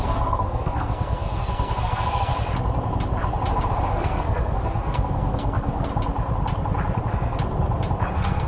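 Motorcycle engines running steadily while riding slowly along a rough gravel lane.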